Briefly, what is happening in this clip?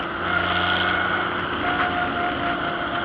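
Vintage tractor engine running as the tractor travels along the road.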